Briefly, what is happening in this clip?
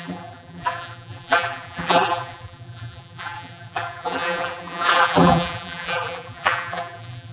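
Mini hockey stick knocking a puck around a hardwood floor: a string of irregular sharp knocks and clacks.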